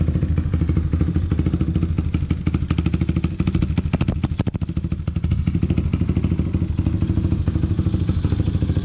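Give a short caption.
A 1971 Honda SL70's small single-cylinder four-stroke engine running.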